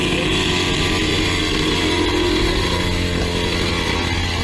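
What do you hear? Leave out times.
Chainsaw idling steadily.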